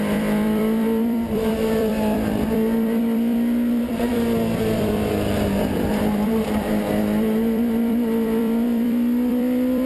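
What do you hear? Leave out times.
Vauxhall Nova's 258 bhp naturally aspirated race engine with throttle bodies, heard from inside the cabin at racing revs. Loud throughout, its revs dip and climb again about half a dozen times.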